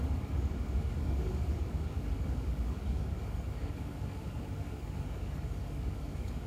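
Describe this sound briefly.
Low rumble of road and traffic noise heard from inside a moving Ford Crown Victoria.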